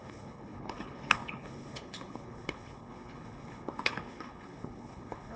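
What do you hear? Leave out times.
Tennis being played on an outdoor hard court.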